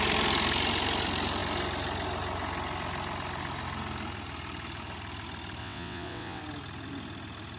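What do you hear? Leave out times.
Massey Ferguson 350 tractor's diesel engine running.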